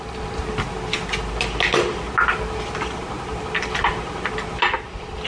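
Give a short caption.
Plastic cosmetic bottle and tube being handled on a stone countertop: a string of separate sharp clicks and light knocks as the bottle is set down and its cap worked open.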